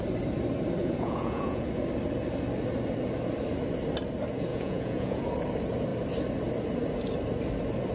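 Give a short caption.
Ferro rod struck several times with a knife sharpener, short sharp scrapes throwing sparks.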